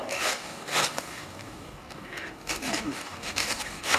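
Large kitchen knife slicing a green cabbage into thin strips on a plastic cutting board: a few faint, irregular cuts, with a small cluster of them near the end.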